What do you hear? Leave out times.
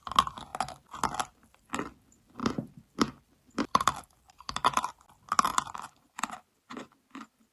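A block of dry chalk being bitten and chewed: a few sharp snaps as pieces break off, with clusters of gritty crunching between them as the chalk is chewed.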